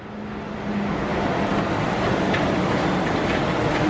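Walt Disney World monorail train passing close overhead: a steady rushing noise with a low hum underneath that swells about half a second in and then holds.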